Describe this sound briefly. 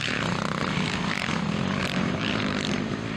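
Motocross dirt bike engines revving hard and backing off over and over as riders race around the track, the note rising and falling with each throttle change.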